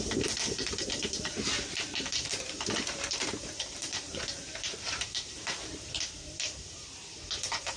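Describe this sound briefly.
Panch phoron seeds crackling and spluttering in hot oil in a kadhai.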